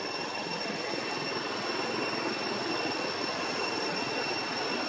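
Steady forest background noise: an even hiss with two high, steady whines held unbroken throughout.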